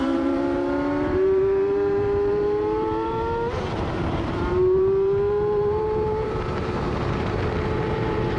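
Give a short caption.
Sportbike engine heard onboard at speed.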